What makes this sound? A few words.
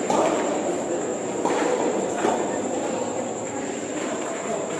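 tennis ball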